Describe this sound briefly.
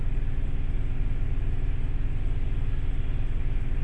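City bus engine idling steadily, a low rumble heard from inside the passenger cabin while the bus stands still.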